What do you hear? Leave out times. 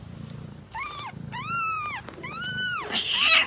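Cat mewing: about six short, high-pitched mews, each rising and falling in pitch.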